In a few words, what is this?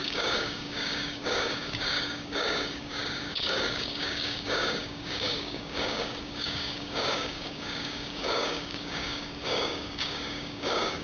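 breathing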